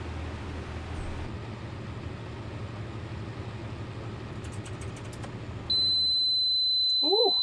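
An electric fan and a heat gun running as a steady load, cutting out about five and a half seconds in. A loud, continuous high-pitched alarm beep starts at that moment: a low-battery cutoff alarm, sounding as the used Valence battery runs flat at the end of its capacity test.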